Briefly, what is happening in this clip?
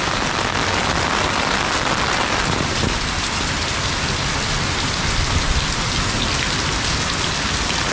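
Heavy rain falling and pattering on surfaces, a steady hiss.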